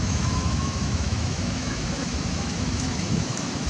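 Steady outdoor background noise: a low rumble with a faint hiss over it, and a few faint clicks about three seconds in.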